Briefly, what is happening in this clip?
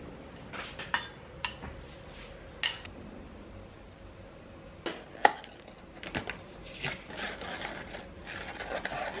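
Kitchen handling sounds: a drawer is pulled open, tea boxes are rummaged through, and glassware and dishes give scattered clinks and knocks.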